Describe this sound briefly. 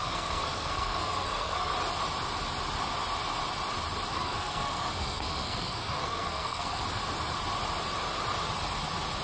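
Motorcycle engine running steadily at cruising speed, mixed with the rush of wind over the microphone.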